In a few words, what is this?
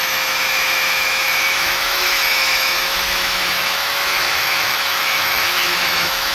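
angle grinder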